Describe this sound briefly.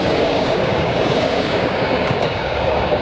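Diesel-hauled passenger train leaving a tunnel and running past.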